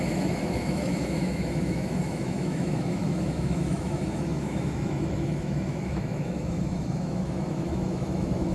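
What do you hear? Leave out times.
Steady rumble of an airport apron: an apron bus and a parked jet airliner running, with a faint steady high whine over the top.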